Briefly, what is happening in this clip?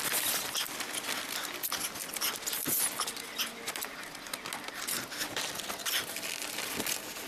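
Fabric tent panel being unzipped and pulled out: irregular short zip rasps and clicks with fabric rustling.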